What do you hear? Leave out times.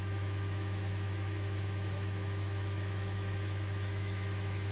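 Handley Page Victor's auxiliary power unit starting up, heard inside the cockpit.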